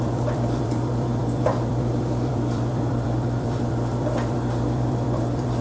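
A steady low hum with a few faint clicks and rustles of a power cable and its connector being handled and plugged in inside a PC case.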